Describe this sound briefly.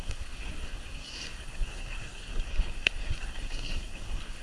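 Wind buffeting the camera microphone and the rough rumble of a mountain bike's tyres running fast over a dirt singletrack.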